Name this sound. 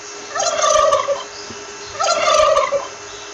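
turkey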